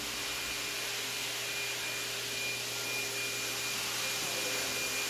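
Steady indoor background hum and hiss with a faint steady whine, unchanging throughout: the room tone of a large store.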